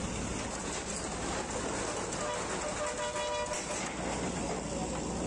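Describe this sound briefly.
JCB backhoe loader's diesel engine running as it tears down corrugated metal sheet sheds, with sheets of metal clattering and crashing, and voices in the background.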